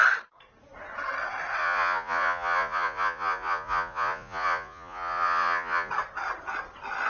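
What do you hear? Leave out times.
Chickens clucking in a rapid, unbroken run of repeated clucks.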